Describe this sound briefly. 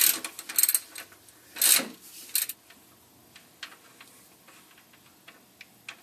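Rubbing, scraping and clicking of a hand and tool working to loosen a fitting under the engine to drain the oil.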